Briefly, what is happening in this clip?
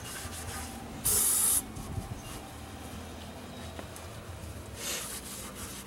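Aerosol carb and choke cleaner sprayed through a thin straw in short hissing bursts into carbon-caked engine intake ports.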